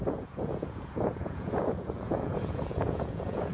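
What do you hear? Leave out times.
Wind buffeting the phone's microphone in gusts, over the wash of small surf breaking on the beach.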